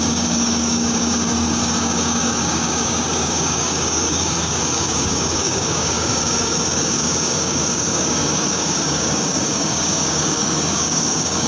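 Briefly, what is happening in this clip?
Hyundai crawler excavator's diesel engine running steadily under hydraulic load as the machine slews round on the truck's flatbed, with a steady high-pitched whine over it.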